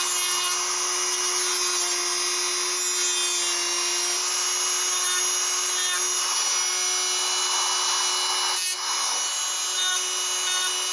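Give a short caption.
Corded handheld rotary tool running at a steady high whine while its small bit grinds a small metal knife blade.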